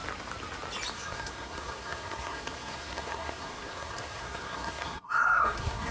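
Steady rain falling on foliage and wet ground, with the patter of scattered drops. About five seconds in, a brief loud pitched call cuts in.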